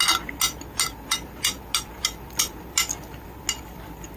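Metal spoon clinking against a bowl while scooping food: a quick run of light clicks, about three a second, growing fainter and sparser toward the end.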